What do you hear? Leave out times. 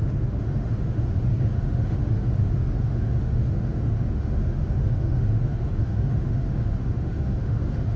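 Car driving on snowy roads: a steady low rumble of tyre, road and engine noise with no change in pace.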